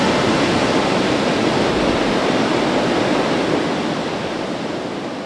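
Ocean surf rushing onto a beach, a steady wash of noise that fades out over the last couple of seconds.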